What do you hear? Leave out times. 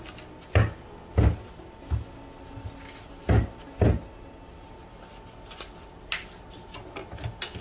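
A series of sharp clicks and knocks as the printer is handled.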